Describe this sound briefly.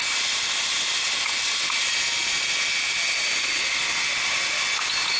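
A milling machine's face mill cutting a metal block, giving a steady high-pitched cutting hiss with faint ringing tones.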